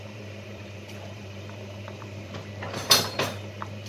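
Wooden spatula stirring chopped onion, tomato and chilli in a non-stick frying pan, with a short burst of scraping and knocking against the pan about three seconds in, over a steady low hum.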